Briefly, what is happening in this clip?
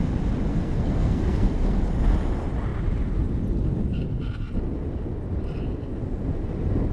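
Airflow of a paraglider in flight buffeting the action camera's microphone: a loud, steady low rumble of wind noise.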